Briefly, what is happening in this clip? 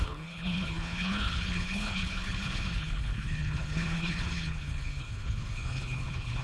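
1989 Suzuki RM125's single-cylinder two-stroke engine ridden hard, revving up and dropping back through the gears.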